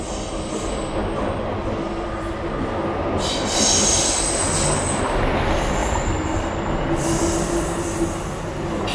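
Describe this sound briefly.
A train running past on steel rails.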